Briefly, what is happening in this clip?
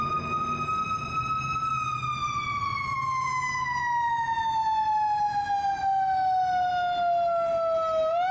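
Fire truck's Federal Q mechanical siren winding up and coasting slowly down in long cycles, four wind-ups in all, over the truck's engine running, growing louder as the apparatus approaches.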